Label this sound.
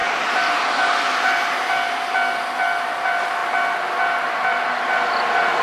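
level crossing bell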